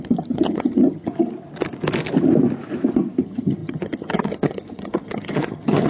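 Handling noise from the recording camera or phone being covered and moved about: irregular rubbing, scraping and small knocks and clicks against the microphone.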